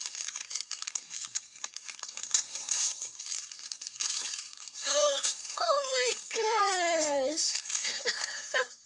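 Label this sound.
wrapping paper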